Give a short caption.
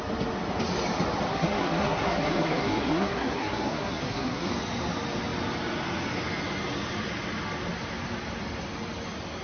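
An old red-and-cream 413 and 455 series electric train passing.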